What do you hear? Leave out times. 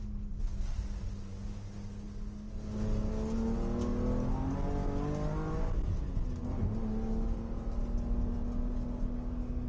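BMW M3 race car's engine heard from inside the cockpit, running hard at a steady pitch.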